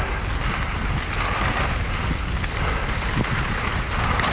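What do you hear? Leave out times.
Wind noise on an action camera's microphone from a fast mountain-bike descent, over a steady low rumble of tyres rolling on a dry, dusty dirt trail.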